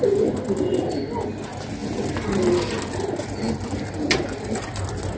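A flock of domestic pigeons cooing, low overlapping coos repeating throughout, with a single sharp click about four seconds in.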